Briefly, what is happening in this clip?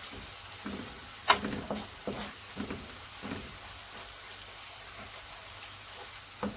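Sliced onions sizzling as they fry in oil toward golden brown in a non-stick pan. A wooden spatula stirs them.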